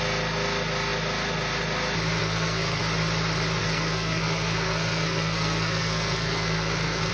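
Small electric vibrating motor clamped to a metal washplant feed deck, running with a steady low hum and a rough rattling noise as it shakes sand down the deck. The hum changes character about two seconds in.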